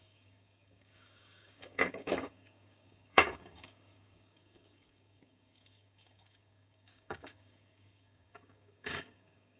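Scattered small clicks and knocks of plastic model parts and a small glass paint jar being handled on a work table, the sharpest about three and a half seconds in, as the jar's screw cap is taken off.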